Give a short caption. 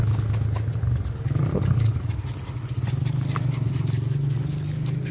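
Dogs' claws and the metal leash clips tapping and clicking irregularly while several small terriers walk on concrete, over a steady low rumble.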